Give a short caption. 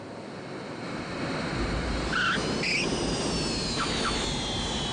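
Jet airliner landing: a rising rumble.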